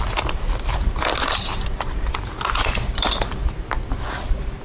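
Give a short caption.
Clothing rustling, with small irregular clicks, as hands work at the fastenings of a heavy embroidered robe.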